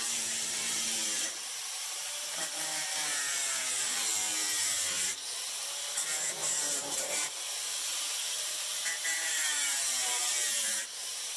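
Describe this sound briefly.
Makita 115mm angle grinder with a 24-grit sanding disc stripping old paint off a wooden sash window frame: a loud motor whine with gritty scraping, its pitch sagging and recovering several times as the disc is worked against the wood.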